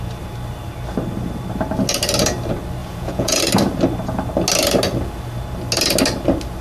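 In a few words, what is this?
ratchet wrench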